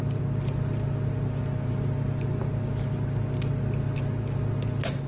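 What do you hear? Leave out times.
Knife cutting through raw chicken on a cutting board: faint scattered clicks and taps over a steady low kitchen hum.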